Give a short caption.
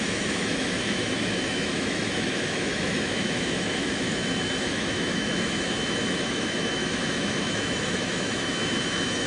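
Boeing 777 turbofan jet engines idling: a steady, even rush of engine noise with a thin, steady high whine over it.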